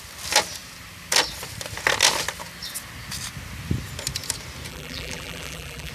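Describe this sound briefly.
Scattered sharp plastic clicks and knocks from a vintage Nikko RC truck's plastic body shell and chassis being handled.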